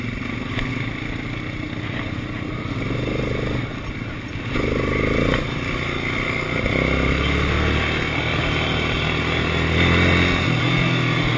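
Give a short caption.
Quad bike engine running under way on a gravel track.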